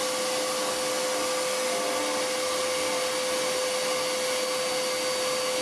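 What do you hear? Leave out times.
Harbor Freight 14-gallon, 6 HP shop vac running steadily: a loud, even rush of air with a steady hum, mixed with the CNC router spindle cutting wood.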